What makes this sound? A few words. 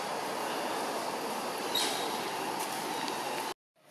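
ambient noise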